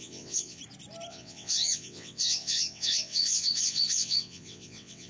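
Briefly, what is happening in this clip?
Olive-backed sunbird (sogon) singing: a run of high, sharp chirps and short twittering phrases.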